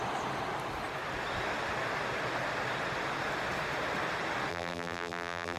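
Steady rushing of flowing stream water, even and unbroken, with a few faint high chirps near the start.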